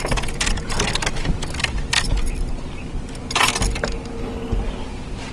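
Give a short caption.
Fishing tackle being handled on a bass boat's deck while a rod is rigged.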